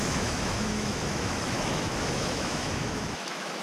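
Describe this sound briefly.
Whitewater rapids rushing loudly around a kayak, a steady roar of fast water.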